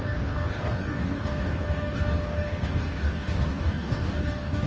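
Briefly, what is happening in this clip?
Freight train of sliding-tarpaulin wagons rolling past as it pulls out of a station, with a heavy steady rumble and wheels clicking over the rail joints.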